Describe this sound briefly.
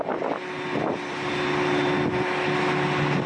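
Claas self-propelled forage harvester running with a steady drone, and wind gusting on the microphone several times.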